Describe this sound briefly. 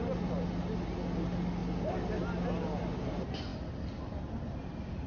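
Fire engines running at a street fire scene, with people talking in the background.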